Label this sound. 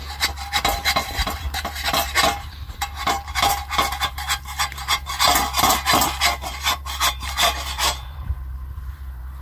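wood fire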